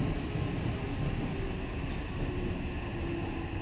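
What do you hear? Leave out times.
Yokohama Municipal Subway Blue Line train running through a tunnel, heard from inside the car.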